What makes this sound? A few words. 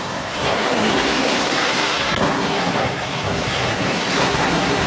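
wind and waves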